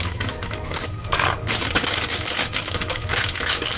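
Shiny plastic blind bag crinkling and tearing as it is handled and pulled open, a dense run of crackles.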